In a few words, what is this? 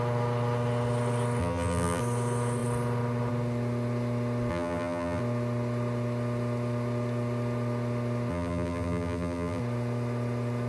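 espresso machine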